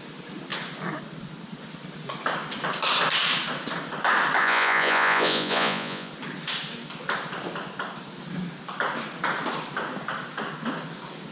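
Table tennis ball bouncing on the table and struck by bats in play: a run of sharp, irregularly spaced taps. A louder rush of noise from the hall rises about four and a half seconds in.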